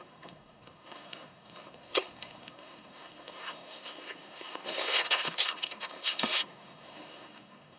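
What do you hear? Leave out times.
Green wooden beehive being closed up: a series of sharp clicks and knocks as the lid goes on and its metal latches are worked.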